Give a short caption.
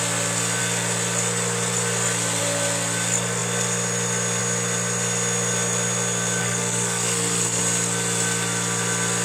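Bench grinder motor running with a steady hum while a valve from a Honda F23A1 cylinder head is held against its wheel to scrub off carbon deposits, the grinding hiss swelling and fading as the valve is pressed on and turned.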